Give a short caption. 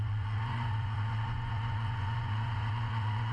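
Short course off-road racing kart's engine running hard from on board, holding a steady pitch.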